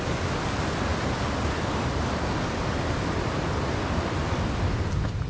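Whitewater mountain creek rushing and cascading over rocks: a steady, even rush of water.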